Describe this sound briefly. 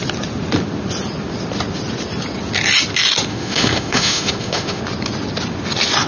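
Stiff dried lontar palm-leaf (ental) strips being handled and folded, rustling and crackling in bursts, with sharp clicks.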